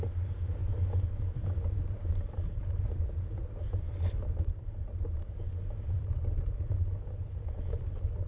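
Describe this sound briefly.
Wind buffeting an action camera's microphone while a mountain bike rides a snowy dirt trail.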